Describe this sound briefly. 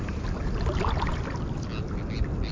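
Shallow water sloshing and gurgling around wading legs, in irregular surges, with wind buffeting the microphone as a steady low rumble.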